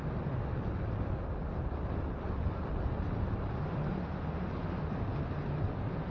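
Steady wind rush on the microphone of a moving motorcycle, with the engine running underneath.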